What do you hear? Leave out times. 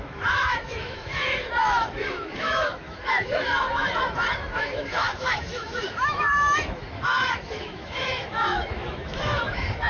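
Middle school cheerleading squad chanting a sideline cheer together, their shouted voices coming in a steady rhythm.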